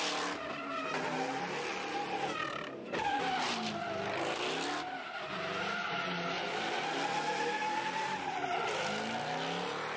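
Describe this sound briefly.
A car doing donuts with its engine revving hard.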